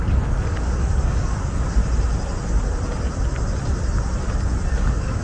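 Outdoor park ambience: a steady low rumble, with a few faint ticks scattered through it.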